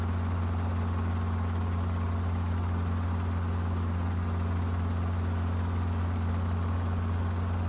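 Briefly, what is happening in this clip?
Helicopter running steadily: a constant low drone that holds the same pitch and loudness throughout.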